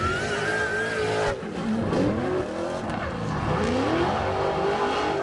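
Two drift cars running in tandem, their engines revving up and down at high revs, with tyres squealing and skidding as they slide sideways.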